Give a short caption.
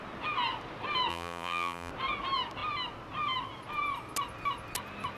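House track playing from a vinyl record on a turntable.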